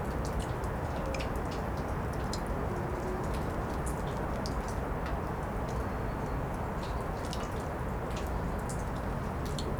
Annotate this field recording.
dropping water in the cacophony of cityscape